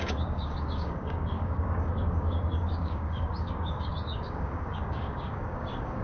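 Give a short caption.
Small birds chirping continuously in quick short notes, over a low steady hum.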